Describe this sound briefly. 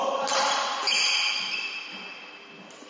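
Doubles badminton rally on a wooden hall floor: several sharp racket hits on the shuttlecock, with sneakers squeaking on the floor.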